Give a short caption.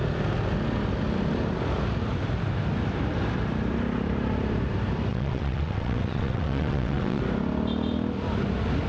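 Honda motorcycle engine running steadily as the bike is ridden through town traffic.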